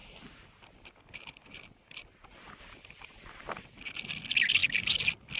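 Wind buffeting the microphone on the open deck of a ship at sea, a gusty rushing that swells louder in the second half.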